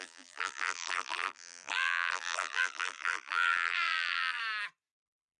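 A run of loud, short laughs and shrieks, then one long high-pitched yell that sinks slightly in pitch and cuts off abruptly about four and a half seconds in.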